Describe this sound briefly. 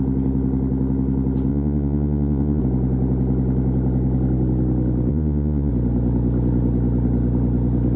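Ford Mustang GT V8 with a muffler delete and stock X-pipe, just after a cold start: the exhaust flares briefly.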